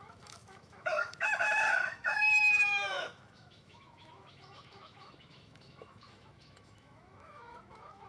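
A rooster crowing once, loud, for about two seconds starting about half a second in, its last long note falling away. Faint bird calls chirp in the background.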